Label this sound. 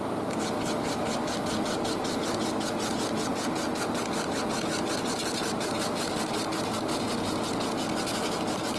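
paintbrush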